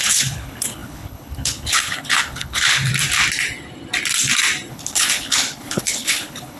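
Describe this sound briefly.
Plastic Mini Oreo snack packets crinkling and tearing as they are handled and opened, in irregular bursts with short pauses between.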